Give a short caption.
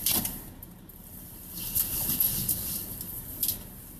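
Scattered clicks and knocks with clothing rustle and phone handling noise inside a car cabin as the driver twists round in her seat.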